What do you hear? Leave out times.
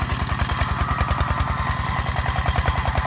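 Single-cylinder diesel engine of a công nông farm vehicle running with a fast, even firing pulse, under load as the vehicle drives out of mud.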